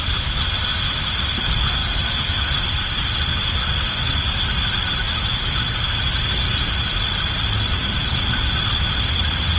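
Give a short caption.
Steady low hum with a constant thin, high-pitched whine above it.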